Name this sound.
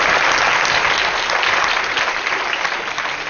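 audience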